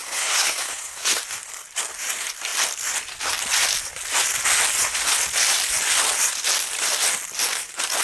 Sound effects > Human sounds and actions
Footsteps through Leaves, Slow to Fast
Footsteps through leaves from a slow walk to a fast pace. Recorded with a ZOOM H6 and a Sennheiser MKE 600 Shotgun Microphone. Go Create!!!
crunchy, footsteps, leaves, nature, steps, walking, woods